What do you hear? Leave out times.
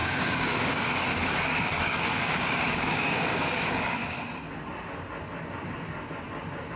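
Hornby 00 gauge model trains running past close by, their wheels and motors rumbling on the track.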